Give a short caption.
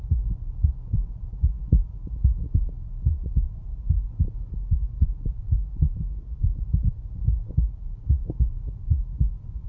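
A resting human heart heard through a stethoscope over the mitral area: a regular lub-dub, each beat a pair of low, dull thumps.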